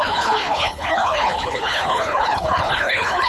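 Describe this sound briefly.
A crowd of people shouting and crying out over one another in overlapping voices.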